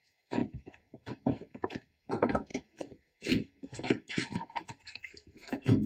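Paper sticker sheets being handled and shuffled on a desk: a steady run of soft, irregular rustles and small taps.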